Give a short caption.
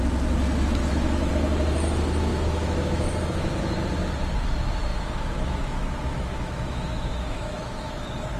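Ford Mustang's engine and exhaust as the car pulls away and drives off, with a deep rumble and revs climbing slightly.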